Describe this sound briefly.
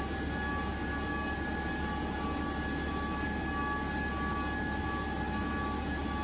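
Spartan Guardian fire truck reversing slowly inside an aircraft cargo hold: its engine runs with a steady low drone while its reversing alarm beeps steadily at an even rate.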